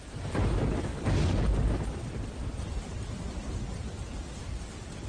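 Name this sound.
thunderstorm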